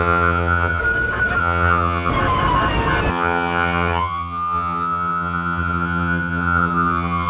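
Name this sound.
siren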